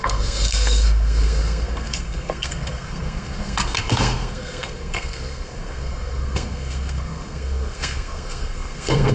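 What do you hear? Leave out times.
Cleaver chopping onion, garlic and green chillies on a plastic cutting board.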